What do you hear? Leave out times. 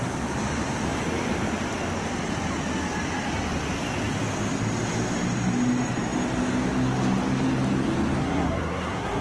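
Busy city-street traffic.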